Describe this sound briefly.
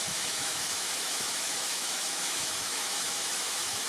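Steady rush of falling and running water from a waterfall and rocky creek.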